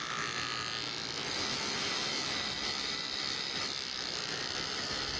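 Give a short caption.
Small cordless electric pet clipper buzzing steadily as it shaves a Persian cat's long fur.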